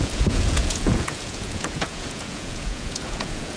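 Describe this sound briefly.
Thunderstorm sound: a low rumble under a rushing hiss of wind and rain.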